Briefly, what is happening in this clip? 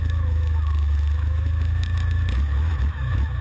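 An ATV's engine runs loud and close under riding load, its note rising and falling with the throttle.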